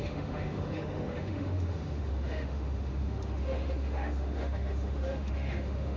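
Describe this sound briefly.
A woman talking over the steady low drone of a car's engine and road noise inside the cabin.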